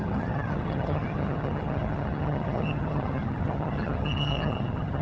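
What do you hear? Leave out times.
Outdoor ambience at a soccer pitch: a steady low rumble with faint distant voices from the field and a few brief high tones.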